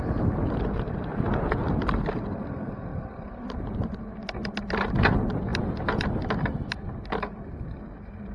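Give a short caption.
Wind and road rumble on a bicycle-mounted camera during a street ride.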